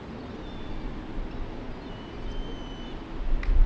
bilbao marzana bridge
Some gulls, vehicles and people near the Ria of Bilbao, right next to the pier of Marzana